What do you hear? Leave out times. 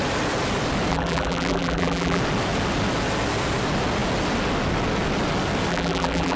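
Very loud, steady wall of noise from hundreds of overlapping video soundtracks played together, blurred so that no single sound stands out.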